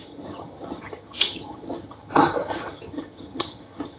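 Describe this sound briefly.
Close-up eating sounds.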